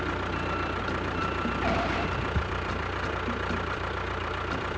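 Tractor engine idling steadily at an even pitch and level.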